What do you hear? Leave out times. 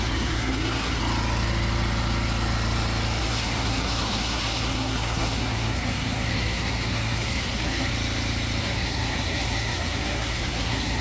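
Gutter vacuum running steadily, its hose nozzle held in pooled dirty water at a flex barrier, sucking the water up off block paving.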